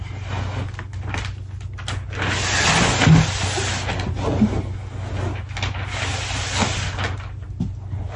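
Gift items and wrapping being handled on the floor: two stretches of rustling, the first with a sharp knock about three seconds in.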